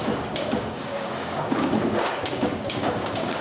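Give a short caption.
AEM Unicore transformer-core cutting and forming machine running, feeding out cut steel laminations for a large core: a steady mechanical noise broken by frequent, irregular sharp clacks.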